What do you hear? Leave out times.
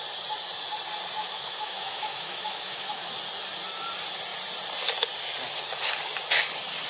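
Steady high hiss of outdoor background.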